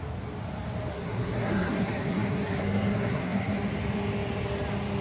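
A steady engine hum over outdoor background noise, swelling from about a second in, with one brief chirp near two seconds.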